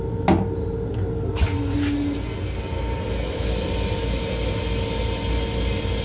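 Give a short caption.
LIRR M7 railcar toilet flushing.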